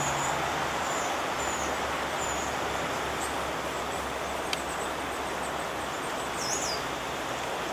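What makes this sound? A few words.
bird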